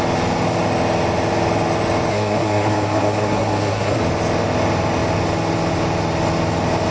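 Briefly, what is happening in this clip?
Mooney single-engine light aircraft's piston engine and propeller droning steadily in flight, heard from inside the cabin.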